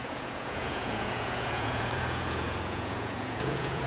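Steady background rumble and hiss like road traffic, with a low engine hum that grows louder about a second in and eases off near the end.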